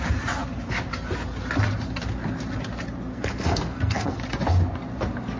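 Rubber serpentine belt being pulled out past the engine's pulleys and parts by hand: a string of short knocks and scrapes, busiest around the middle.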